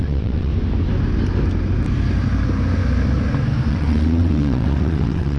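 Steady low engine rumble of running vehicles, unbroken throughout.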